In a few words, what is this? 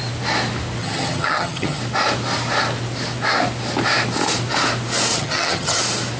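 child breathing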